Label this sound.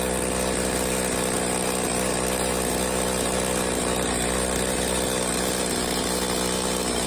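chainsaw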